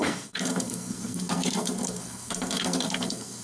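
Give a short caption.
Tap water running into a stainless steel sink, the splashing swelling and easing unevenly.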